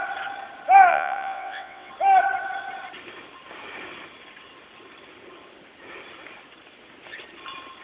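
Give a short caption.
Several long, steady, held calls at one pitch, out in the open, like a field-trial handler's hollers or whistle to bird dogs.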